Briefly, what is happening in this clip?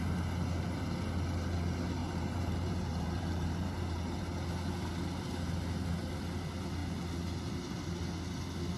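Kubota DC-105X combine harvester running while it cuts rice: a steady low engine and machinery drone that fades a little as the machine moves away.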